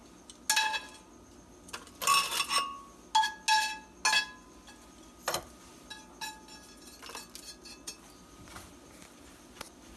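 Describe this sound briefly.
Metal tongs clinking and knocking against a glass blender jar and a skillet as toasted chiles and roasted vegetables are moved into the jar. Irregular clinks, several with a short ringing tone.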